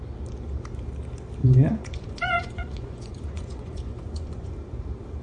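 A capuchin monkey gives one short, high squeak about two seconds in, with faint clicks of chewing while it eats cake.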